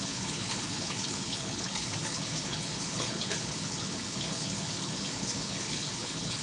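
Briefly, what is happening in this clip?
Food frying in oil in pans on a stove, a steady sizzle throughout.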